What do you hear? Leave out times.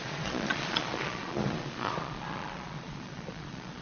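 Indistinct whispering voice, with no words that can be made out.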